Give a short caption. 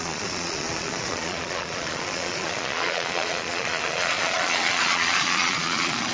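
Jet fighter engine noise.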